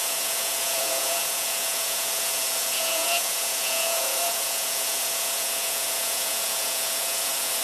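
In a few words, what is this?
belt grinder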